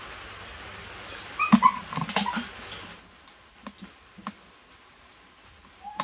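A young animal's short, high whimpering calls, several in quick succession about one and a half seconds in, with light clicks, and one more drawn-out whimper near the end.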